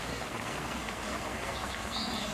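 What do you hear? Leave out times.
Stream water flowing and trickling steadily.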